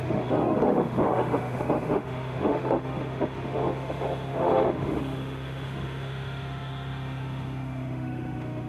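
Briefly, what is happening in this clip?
ATV engine running at a steady, constant pitch while being ridden along a dirt trail.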